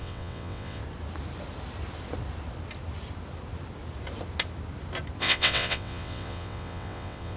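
A wooden stick being twisted in a tight cord loop, windlass-style, to clamp a split-log vise: a few faint creaks and clicks, then a short burst of crackling about five and a half seconds in.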